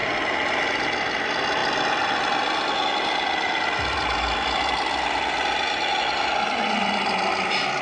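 Engine-sound module of a radio-controlled MAN truck playing a diesel engine at idle through its speaker, steady, with a brief low rumble about three and a half seconds in.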